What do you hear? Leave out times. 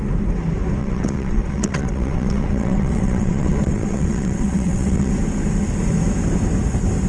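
Steady wind rush and road rumble on a bicycle-mounted action camera's microphone while racing at speed in a criterium pack.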